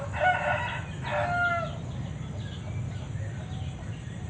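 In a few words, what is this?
rooster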